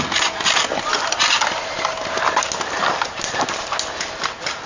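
Footsteps moving quickly through dry leaf litter and brush, an uneven run of crunching steps, with a few sharp cracks among them.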